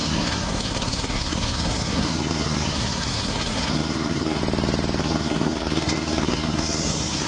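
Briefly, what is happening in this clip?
Large circular sawmill blade ripping waru (sea hibiscus) timber, with a hiss of cutting over the steady hum of the saw's drive.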